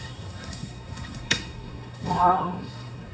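A spatula lifting and turning a slice of batter-coated bread toast on a tawa, with one sharp tap on the pan about a second in, over a quiet background. A short hummed voice sound comes about two seconds in.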